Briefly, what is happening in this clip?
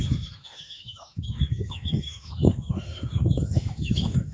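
Chickens clucking, with many short high calls throughout, over repeated bursts of low rumble on the microphone.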